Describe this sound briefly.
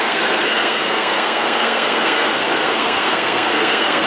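New York City subway train of stainless R160-type cars rolling into an underground station and braking, getting louder as it comes alongside.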